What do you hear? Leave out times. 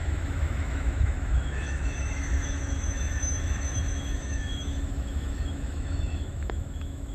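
Freight train cars rolling along the rails, a steady low rumble that slowly fades.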